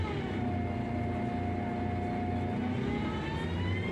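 City bus engine and drivetrain running, heard from inside the bus: a steady low hum under a whine that drops in pitch about half a second in, holds level, then rises again near the end as the bus picks up speed.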